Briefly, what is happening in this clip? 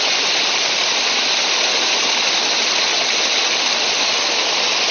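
Waterfall pouring and splashing onto rocks into a shallow pool, a loud, steady rush of water.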